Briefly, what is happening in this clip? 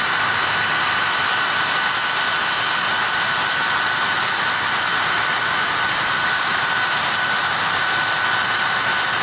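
Rolls-Royce Spey turbofan engines of a Hawker Siddeley Nimrod running steadily on the ground: a constant jet whine with two fixed high tones over a broad rush of air, neither rising nor falling.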